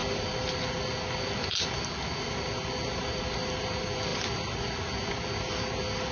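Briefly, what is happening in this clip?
A few faint clicks and taps from handling a lavalier microphone's small battery housing as its cap is unscrewed, with long quiet gaps between.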